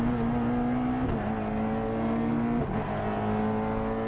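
Fiat 600 Kit rally car's engine running hard at steady high revs, heard from inside the cabin, with two brief breaks in the note, about a second and a quarter in and near three seconds.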